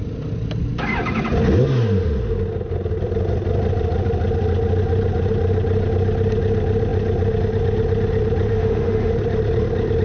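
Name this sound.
motorcycle engine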